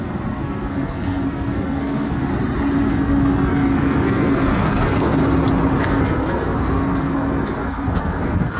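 City street traffic noise: a dense rumble with a steady engine hum, swelling louder through the middle and cutting off suddenly near the end.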